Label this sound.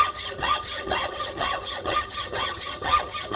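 hand saw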